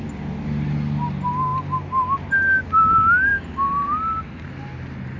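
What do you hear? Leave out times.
A person whistling a tune in short phrases, one pure note sliding up and down between them, over a low steady hum.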